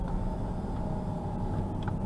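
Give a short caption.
Nissan 370Z's 3.7-litre VQ37 V6 running steadily at low revs as the car rolls slowly, heard from inside the cabin.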